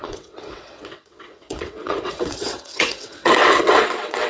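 A gold metal chain strap clinking, with small metal clicks from its clasp as it is hooked onto a handbag. About three and a half seconds in comes a louder stretch of handling noise.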